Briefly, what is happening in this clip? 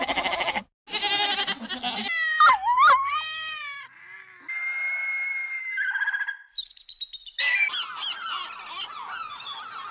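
A run of different animal calls, cut one after another with abrupt changes between them.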